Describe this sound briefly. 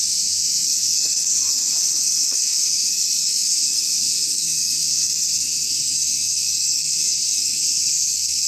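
Chorus of cicadas: a steady, shrill high-pitched drone that does not let up.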